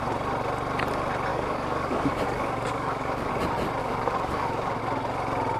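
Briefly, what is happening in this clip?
Yamaha FZ motorcycle engine running at a steady pace while the bike is ridden along a rough off-road track.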